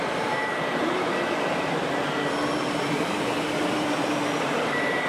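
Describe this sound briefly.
Steady mechanical running noise of radio-controlled model construction machines at work, a tracked loader among them.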